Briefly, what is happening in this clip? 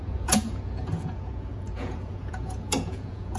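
Consew 369RB-2 split-needle-bar post-bed sewing machine test-stitching slowly, one stitch at a time.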